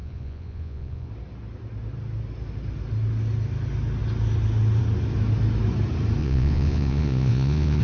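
Metro-North P32AC-DM diesel locomotive approaching, its engine a steady low hum with rumble. It jumps louder about three seconds in and keeps building as the train draws near, with more rumble near the end.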